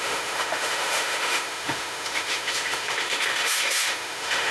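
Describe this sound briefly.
Handling noises at a workbench.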